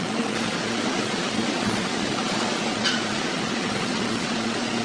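Steady hum and hiss of running machinery, at an even level throughout.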